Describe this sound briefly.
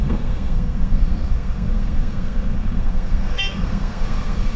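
Diesel engines of a Tata Hitachi excavator and a loaded dump truck running with a steady low rumble.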